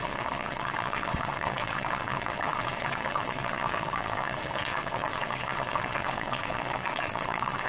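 Pot of kare-kare stew boiling on a gas stove, a steady bubbling with many small pops, as a ladle scoops from it. A single sharp knock about a second in.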